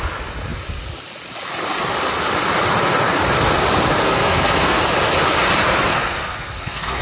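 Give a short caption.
Small waves breaking and washing up a sandy beach.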